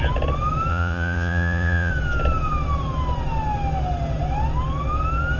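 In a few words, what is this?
siren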